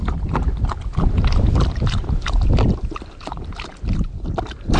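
A Brittany bird dog lapping water from a plastic bottle held to its mouth: a quick, irregular run of wet clicks and splashes. Heavy wind rumbles on the microphone underneath.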